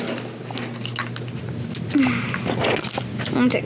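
Scattered clicks and rustling of plastic toy stage pieces being handled and fitted together, with the loudest clicks a little after two seconds and about three seconds in.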